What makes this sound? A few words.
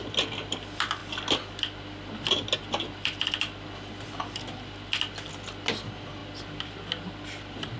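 mechanical keyboard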